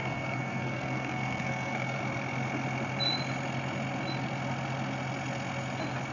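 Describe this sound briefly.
Caterpillar D9 crawler dozer's diesel engine running steadily as the machine tracks away, with a steady high whine over the engine sound, slowly growing quieter.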